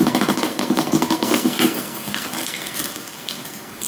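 Close handling noises: rustling and light clicks and taps of items being picked up and moved, busier in the first two seconds and then fainter.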